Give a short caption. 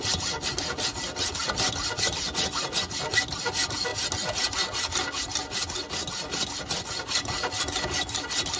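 Hand hacksaw cutting through a rusted steel muffler clamp on an exhaust pipe, in quick, even back-and-forth strokes that rasp steadily without a pause.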